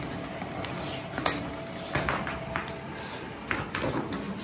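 Flexible vacuum hose of a carpet-cleaning machine being handled and laid out, with irregular knocks, taps and rattles as the hose is moved.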